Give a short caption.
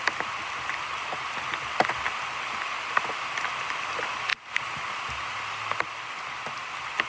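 Heavy rain falling steadily on a creek's surface: a dense, even hiss with many sharp individual drop splats.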